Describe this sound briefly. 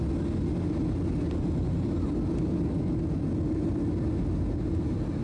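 Steady low rumble inside the cabin of a Boeing 757-200 on final approach with flaps extended, from the engines and the air rushing past.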